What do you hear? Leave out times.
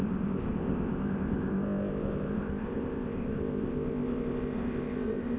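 Kawasaki ZX-6R 636 inline-four sportbike engine and exhaust cruising at steady revs, from the rider's seat. The pitch holds fairly even, with small dips as the bike eases off.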